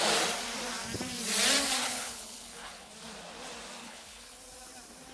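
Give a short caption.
Traxxas Aton quadcopter's motors and propellers buzzing in flight in sport mode. The pitch and loudness surge sharply several times as it is throttled through manoeuvres.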